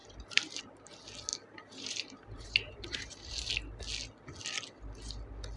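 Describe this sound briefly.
Wet chewing and squishing of snail curry and rice, picked up close, with a few faint sharp clicks.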